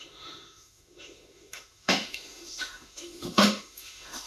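Raw chicken pieces being laid into a bowl of wet masala marinade: a few soft, wet slaps, the loudest about two and three and a half seconds in.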